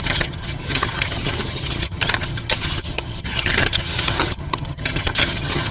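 Reformed gym chalk being squeezed and crumbled in bare hands: many crisp crunches and crackles at irregular intervals as the pressed chalk breaks into pieces and powder.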